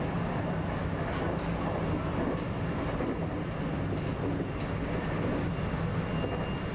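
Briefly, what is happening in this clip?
JR West 521 series electric train running along the track, heard from the driver's cab: a steady rumble of wheels and running gear. Over it a faint high electric whine from the traction motors slowly rises in pitch as the train gathers speed.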